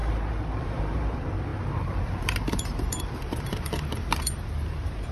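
A few sharp raps and clinks of keys against a white panelled front door, over a steady low rumble.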